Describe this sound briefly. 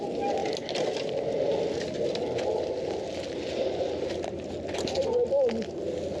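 Bicycle being ridden over rough trail ground.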